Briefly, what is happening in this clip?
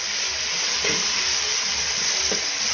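Sliced onions sizzling gently in oil in a metal pot, sweating rather than browning.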